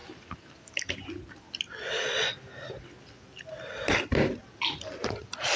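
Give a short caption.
A person eating noodles close to the microphone: chewing and wet mouth sounds, with three breathy noises and a few sharp clicks of a metal fork against the plate.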